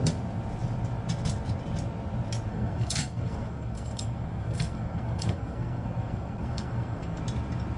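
Scattered metal clicks and clinks as locking pliers grip and bend the welded tabs of a steel burner tray. The loudest clink comes about two and a half seconds in, over a steady low hum.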